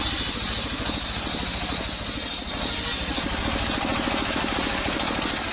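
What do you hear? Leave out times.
Large belt-driven circular saw ripping sengon (albasia) boards.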